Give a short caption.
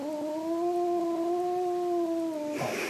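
Domestic cat yowling in two long, wavering drawn-out notes.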